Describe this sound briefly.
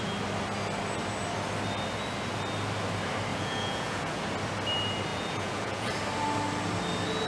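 Steady industrial machine-shop noise from powered machinery: a dense running hum with several steady tones, and short higher tones at varying pitches coming and going.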